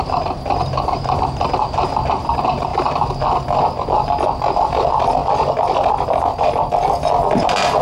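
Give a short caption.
Hooves of several horses clattering at a fast pace, a dense, even run of knocks.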